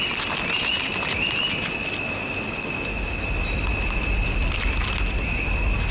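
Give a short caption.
Steady chorus of insects.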